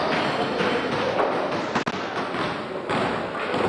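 Basketball game in a sports hall: thuds of a ball bouncing on the wooden floor over the busy hall noise. The sound cuts out for an instant about two seconds in.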